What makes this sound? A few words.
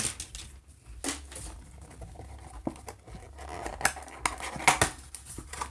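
packaging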